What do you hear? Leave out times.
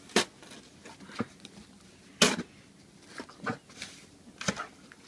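Snow shovel scooping and flinging snow: a series of short, sharp scrapes and crunches.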